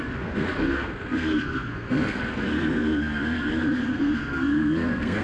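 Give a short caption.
Honda CR250R two-stroke single-cylinder dirt bike engine being ridden hard, revving up and dropping back over and over as the throttle is worked and the gears change.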